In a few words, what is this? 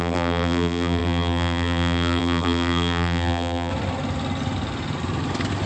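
traffic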